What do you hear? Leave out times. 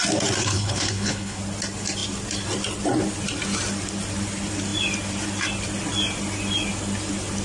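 Wire spider strainer clinking and scraping against a steel pot while scooping boiled chicken pieces out of their cooking liquid, with the liquid sloshing.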